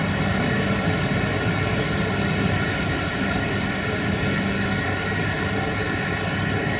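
CFR 060-EA1 (LE5100kW) electric locomotive running slowly light engine while shunting: a steady electric hum and whine with a low rumble underneath, easing slightly as it draws away.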